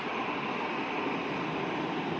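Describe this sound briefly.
Airbus KC-30A (A330-200 MRTT) tanker taxiing, its twin turbofan engines running steadily at low taxi power. The sound is a constant rushing drone with a faint whine.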